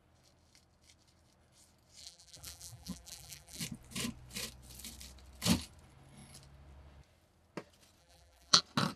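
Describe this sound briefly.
Plastic wrapping crinkling and tearing as it is picked open with metal tweezers, mixed with sharp clicks and taps of the tweezers and small metal items on a wooden surface.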